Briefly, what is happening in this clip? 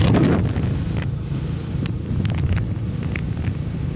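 Wind buffeting the microphone on a moving motorbike, over the rumble of the bike and its tyres on the road.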